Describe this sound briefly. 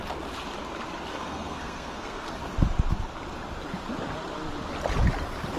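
Shallow creek current rippling, with wind rumbling on the microphone.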